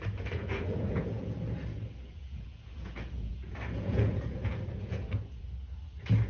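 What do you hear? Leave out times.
Rustling and shuffling handling noises as a person moves about and handles fabric and household items, in two stretches.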